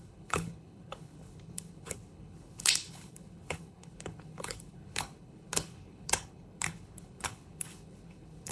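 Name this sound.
slime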